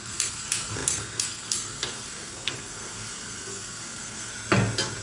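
Gas hob's electric igniter clicking about five times, roughly three clicks a second, as a burner is lit, with a faint hiss underneath. Near the end, a knock as the stainless steel pan is set down on the burner grate.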